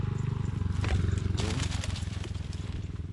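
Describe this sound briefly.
Small engine running steadily at a constant speed.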